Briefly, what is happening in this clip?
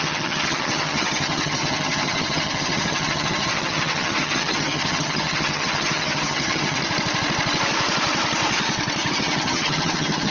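BCS walk-behind sickle-bar mower running steadily while mowing grass on a slope.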